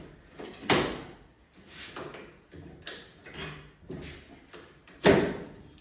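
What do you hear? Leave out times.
Repeated knocks and thumps as the windshield-wiper cowl panel is hit and pushed to slide under the stainless trim.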